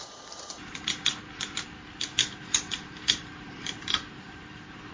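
Light, irregular metallic clicks and ticks from handling an opened aircraft altimeter's gear-and-synchro mechanism, about a dozen of them, stopping about four seconds in.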